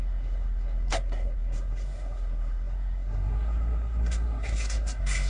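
Stinger Stacker 8500 bale stacker's diesel engine running steadily under way, heard from inside its cab, with a few short hissing sounds about a second in and again near the end.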